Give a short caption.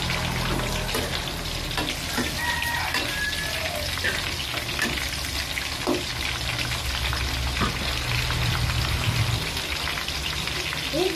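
Eggplant and green chillies frying in a wok, with a steady sizzle and a metal spatula stirring and now and then knocking against the pan. A low hum runs underneath.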